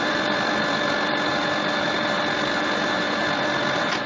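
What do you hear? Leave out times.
Metal lathe running steadily with its chuck spinning, a hum with several steady tones.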